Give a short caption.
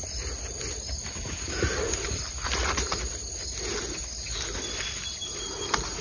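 Steady high-pitched insect chorus, such as crickets, with faint rustling of hands digging through wood-chip mulch and soil.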